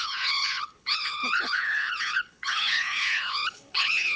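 A puppy crying in pain in four long, high, wavering whines one after another, from a tortoise's bite on its tongue.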